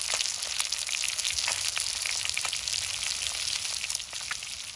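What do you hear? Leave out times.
Whole fish sizzling on a hot stone slab over a wood fire.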